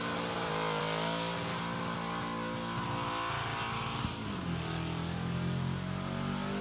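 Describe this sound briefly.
Supercharged Holden Commodore ute's engine revving hard through a burnout, its pitch swinging up and down again and again as the throttle is worked. The hiss of the spinning rear tyres runs underneath.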